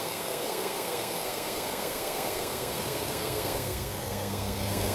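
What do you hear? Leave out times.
Ambient film soundtrack that starts abruptly out of silence as a steady rushing hiss.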